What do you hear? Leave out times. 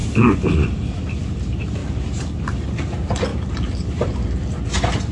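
Dishes and utensils clinking and knocking as someone eats at a table.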